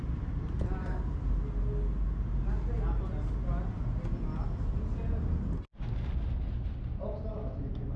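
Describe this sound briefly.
Indistinct talk over a steady low hum.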